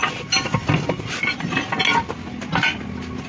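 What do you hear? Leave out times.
Hammer striking a steel tyre lever against a tractor-trailer wheel's steel rim.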